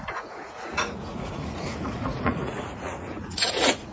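A few light clicks of a small steel piece handled in a bench vise, then tape pulled off its roll in one short ripping rasp near the end.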